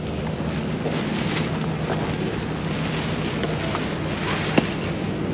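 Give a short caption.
Wind blowing across the microphone over a steady low engine hum, with a few light clicks and knocks.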